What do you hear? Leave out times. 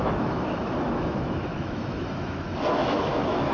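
Thunderstorm sound: a loud, dense rushing hiss of rain with rolling thunder rumble underneath.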